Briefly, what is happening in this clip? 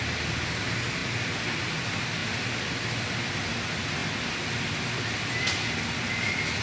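Steady hissing workshop background noise.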